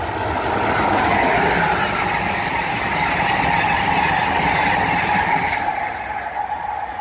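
Amtrak passenger train of stainless-steel Amfleet coaches running through the station at speed, its wheels rushing and rumbling on the rails. The noise builds to a peak about one and a half seconds in, holds, then fades near the end as the last car goes by, with a steady high ringing note running under it.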